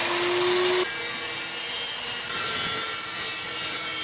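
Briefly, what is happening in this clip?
Power tools working steel.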